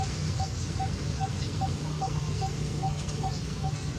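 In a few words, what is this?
ambient noise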